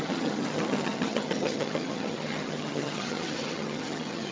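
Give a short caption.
BNSF intermodal freight train's doublestack container cars and trailer-on-flatcar cars rolling past at close range, a steady loud rumble with the wheels clicking over the rail joints.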